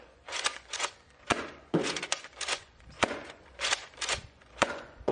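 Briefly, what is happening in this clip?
X-Shot Orbit toy ball blaster firing in rapid succession.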